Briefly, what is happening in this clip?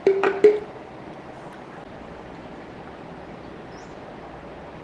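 Drink being poured from a bottle into a drinking glass.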